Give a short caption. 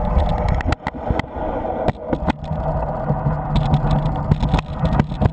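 Alpine slide sled running down its track, heard through a camera fixed to the sled: a loud, steady rumble with rattling and knocks.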